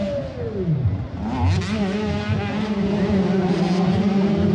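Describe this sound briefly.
A pack of motocross dirt bikes accelerating hard off the line and climbing the track, many engines revving together.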